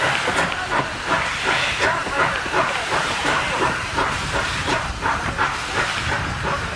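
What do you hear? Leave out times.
Victorian Railways K class steam locomotive K163 working along, its exhaust beating in a quick, steady rhythm over hissing steam, heard from a carriage window behind the engine.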